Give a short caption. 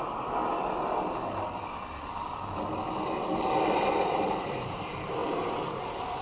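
N-scale model train, a steam-locomotive model hauling freight wagons, running along the track: a steady mechanical noise of wheels on rails and the small electric motor.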